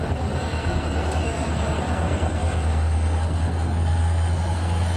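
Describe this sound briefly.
CN SD40-2W diesel-electric locomotive passing slowly with autorack cars: deep steady engine rumble with a high whine over it. The whine's pitch rises gently.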